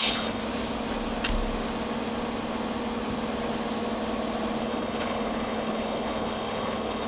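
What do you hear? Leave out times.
Steady low machine hum in a small room, such as a fan or air conditioner.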